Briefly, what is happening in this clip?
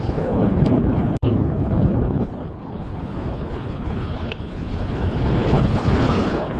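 Wind rushing over an action camera's microphone on a tandem paraglider in flight, loud and steady.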